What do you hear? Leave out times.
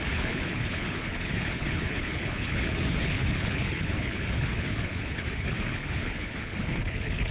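Steady rush of wind buffeting a vehicle-mounted action camera's microphone, over tyre and road noise from a van driving along a paved highway.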